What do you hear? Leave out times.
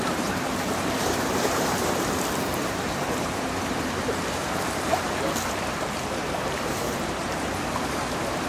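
Steady low engine hum from the passing 730-ft lake freighter Kaministiqua, over a constant wash of moving water and some wind on the microphone.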